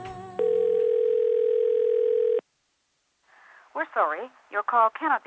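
A telephone tone on a mobile call, a single steady beep lasting about two seconds. After a short pause a voice speaks over the phone line, sounding thin and band-limited.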